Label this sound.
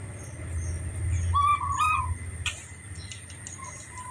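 birds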